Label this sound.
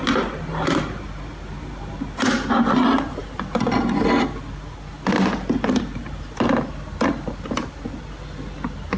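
plastic knocks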